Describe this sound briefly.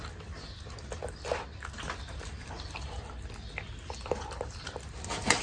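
A dog eating from a bowl of rice, dry kibble and shredded chicken breast: soft, irregular chewing and mouth clicks.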